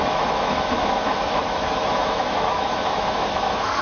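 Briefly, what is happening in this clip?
Milling machine running.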